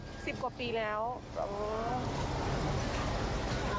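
A voice speaks briefly, then about halfway in a steady low rumble of motor traffic sets in and holds.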